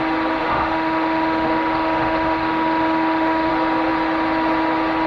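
Freshly rebuilt Chevy 4.3 V6 running steadily at a raised idle for flat-tappet cam break-in, with a steady whine held at one pitch over the engine noise.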